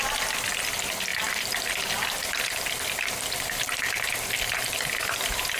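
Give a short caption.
Chicken flautas (rolled tortillas) shallow-frying in hot oil in a skillet: a steady sizzle with many small crackling pops, from the moisture in the tortillas and chicken hitting the oil.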